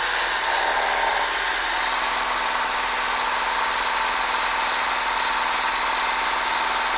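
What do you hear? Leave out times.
Cessna 140A's engine and propeller droning steadily in flight, heard inside the cockpit.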